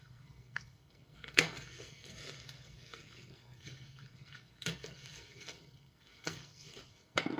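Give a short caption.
Bubble wrap crinkling and rustling as it is handled and pulled open, with sharp tearing crackles of adhesive tape being pulled off.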